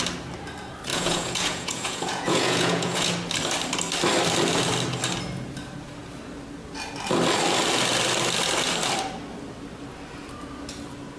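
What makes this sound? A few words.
sewing machine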